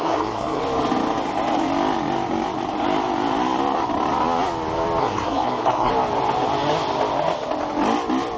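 Enduro motorcycle engine revving up and down continually under hard riding on a dirt trail, with its pitch rising and falling through the gears and throttle changes.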